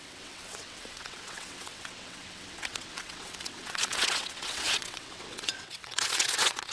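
A black mesh stuff sack with a drawstring cord lock being handled, its fabric rustling and crinkling. The noise builds from about half a second in, is loudest in two spells around four and a half and six and a half seconds in, and stops near the end.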